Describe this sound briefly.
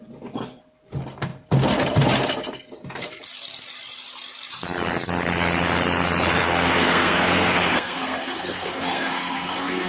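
Irregular hammer taps on the metal pins of a putty knife's wooden handle held in a bench vise.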